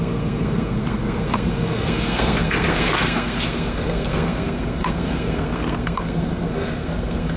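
Steady low hum of a powered-on Alma Harmony laser console running, with a soft rustle about two and a half seconds in and two small clicks later on.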